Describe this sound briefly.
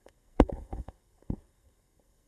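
Muffled water sloshing and rumbling with irregular knocks, heard through an action camera's waterproof housing as it goes under the lake surface.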